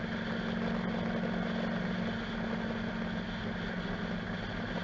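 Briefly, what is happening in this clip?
Motorcycle cruising at road speed: the engine's steady hum under wind rushing over the bike-mounted microphone.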